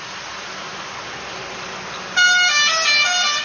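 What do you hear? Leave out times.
Vehicle horns honking.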